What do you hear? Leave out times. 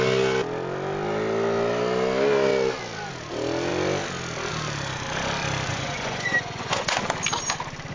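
A small moped scooter engine revs up, its pitch climbing.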